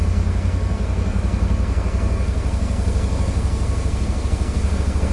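Cub Cadet Volunteer utility vehicle's engine idling steadily, a low, even pulsing hum.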